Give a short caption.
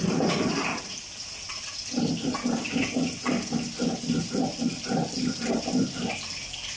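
Rohu fish steaks frying in hot mustard oil in a karahi: a steady sizzle with dense, rapid crackling and spitting, coming in stretches broken by short lulls.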